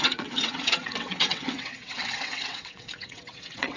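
Tap water pouring into a mud-coated plastic bucket and splashing as the bucket is rinsed out.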